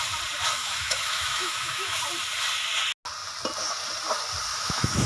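Banana flower and potatoes sizzling in spice paste in a metal kadai as a metal spatula stirs and scrapes the pan: the masala being fried down (koshano). The sound cuts out for an instant about three seconds in.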